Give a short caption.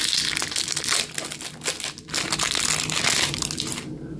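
Thin plastic wrapping crinkling and rustling as it is worked off a stack of cardboard card dividers.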